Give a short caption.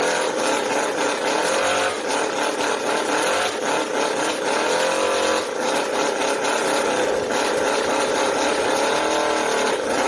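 Enjomor V8 scale model engine running loudly, its pitch rising and falling in short rev blips.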